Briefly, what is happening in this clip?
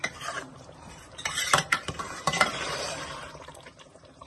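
A spoon stirring and scraping chicken breast bhuna in a pan as it fries, with sharp clinks of the spoon against the pan now and then.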